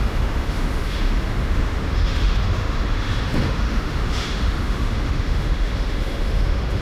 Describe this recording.
"Morning (far) walk AR-II with break in the time of COVID19" Soundwalk, Chapter CXVIII of Ascolto il tuo cuore, città. I listen to your heart, city, Friday, August 14th, 2020. Walk to a (former borderline far) destination; five months and four days after the first soundwalk (March 10th) during the night of closure by the law of all the public places due to the epidemic of COVID19. Round trip where the two audio files are joined in a single file separated by a silence of 7 seconds. first path: beginning at 10:51 a.m. end at 11:16 a.m., duration 25’02”, second path: beginning at 03:27 p.m. end al 03:54 p.m., duration 27’29”, Total duration of recording 00:52:38, As binaural recording is suggested headphones listening. Both paths are associated with synchronized GPS track recorded in the (kmz, kml, gpx) files downloadable here: first path: second path: Go to Chapter LX, Wednesday, April 29th 2020 and Chapter CXVIII, Thursday July 16th 2020: same path and similar hours.